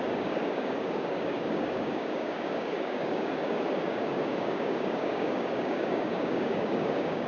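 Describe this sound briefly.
River rapids rushing steadily over a rocky bed.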